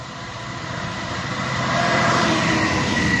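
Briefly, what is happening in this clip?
Two Class 66 diesel locomotives, with two-stroke EMD V12 engines, hauling a freight train past.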